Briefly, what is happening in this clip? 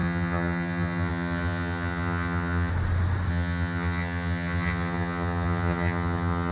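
WLtoys V262 quadcopter's motors droning steadily as it climbs.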